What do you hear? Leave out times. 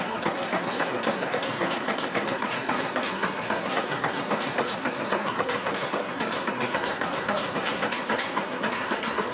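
Z94-4C automatic nail making machine running steadily, a loud rapid mechanical clatter of evenly repeated strokes as it turns wire into nails.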